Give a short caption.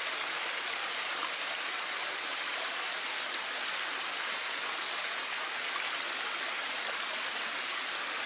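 Small creek pouring over a short drop, a steady rush of splashing water.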